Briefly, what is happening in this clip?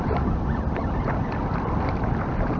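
Steady wind on the microphone and water moving around a kayak.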